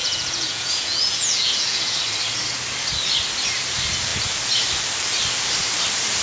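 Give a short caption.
Many small birds chirping continuously over a faint low drone from a distant EMD GT22 diesel locomotive approaching.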